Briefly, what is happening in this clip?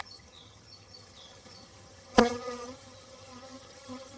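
Honeybees buzzing in a steady hum around an open hive frame.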